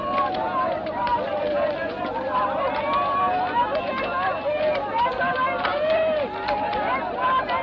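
Busy market crowd: many voices talking and calling over one another, with scattered faint clicks.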